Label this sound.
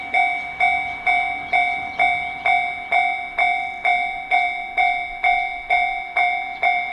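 crossing bell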